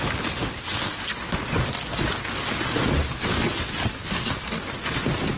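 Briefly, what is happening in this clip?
Clear plastic garbage bags rustling and crinkling and a cardboard box being shifted by hand, with scattered sharp knocks and scrapes.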